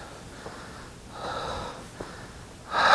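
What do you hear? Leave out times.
A person breathing hard from the exertion of climbing, close to the microphone.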